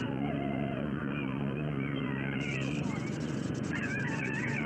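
White stork chicks giving thin, mewing begging calls that glide up and down in pitch, several times, the loudest near the end, over a steady low hum.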